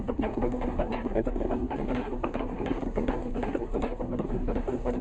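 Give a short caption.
Jump ropes slapping the gym floor in a fast, uneven clatter, several ropes at once, during a timed skipping set.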